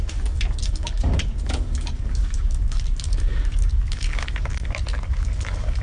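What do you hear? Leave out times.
Rain pattering and dripping, many irregular ticks, over a steady low rumble.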